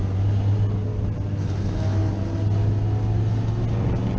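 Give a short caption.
Dirt-track race car engine heard from inside its open cockpit: a steady, loud low drone.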